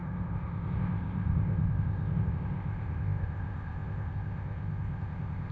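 Massey Ferguson 97 tractor's Minneapolis Moline-built 504 cubic inch six-cylinder engine running at a steady speed as the tractor drives by. It grows louder over the first second, then holds even.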